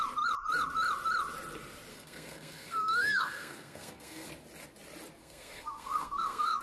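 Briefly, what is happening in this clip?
Cow being milked by hand, streams of milk squirting into a bucket of frothy milk with a quick rubbing rhythm. Over it a bird calls loudly in a repeating cycle: one whistled note that rises and falls.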